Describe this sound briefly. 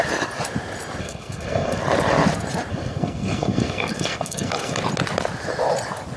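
A dog making short play noises while romping with a person.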